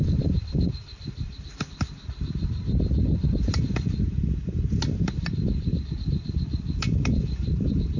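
Steel cleaver blade shaving and knocking against a thin bamboo stick on a rotten log. A low scraping rustle runs under sharp, irregular clicks, some in quick pairs.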